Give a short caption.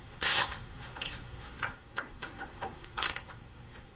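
Irregular small metallic clicks and taps of cap screws and an aluminum side plate being handled and screwed onto an aluminum extrusion frame.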